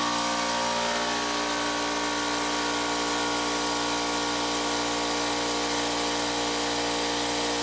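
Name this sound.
air compressor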